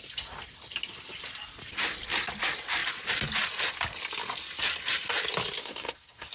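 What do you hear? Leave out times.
A spoon clinking and scraping in a bowl as ingredients are mixed, many small quick ticks.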